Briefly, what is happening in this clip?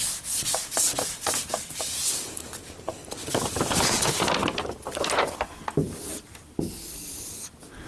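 Whiteboard being wiped with an eraser in rapid back-and-forth scrubbing strokes.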